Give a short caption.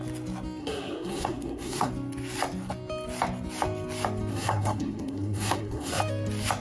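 Chef's knife slicing a cabbage into thin shreds on a wooden cutting board.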